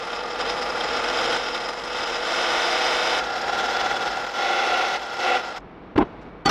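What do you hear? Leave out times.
Drill press boring a hole through a steel channel with a twist bit.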